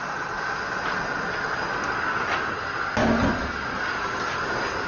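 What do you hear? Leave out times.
A pot of water with ramyun noodles boiling on a gas stove, giving a steady hiss. A few sharp knocks and clinks of a cooking utensil against the pot are scattered through it.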